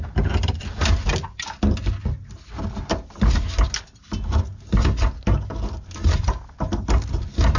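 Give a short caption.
Irregular knocks, clunks and handling noise from tools and metal parts while a mixer tap is being taken apart.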